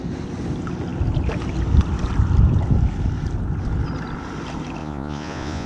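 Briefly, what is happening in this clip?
Wind buffeting the microphone in a low, uneven rumble, over small waves lapping on choppy water.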